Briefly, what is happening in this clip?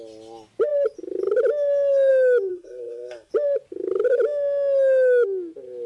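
A caged puter pelung, a ringneck dove bred for a long, powerful coo, cooing loudly over and over.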